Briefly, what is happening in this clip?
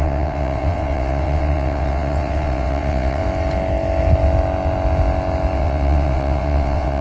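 Steady mechanical hum made of several constant tones, over a low, uneven rumble, with a few faint clicks.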